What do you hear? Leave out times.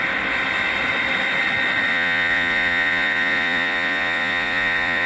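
Model train running on the layout track: a steady whine from the locomotive's electric motor and the rolling of the cars' wheels on the rails.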